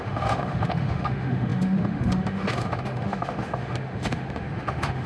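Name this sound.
hand tools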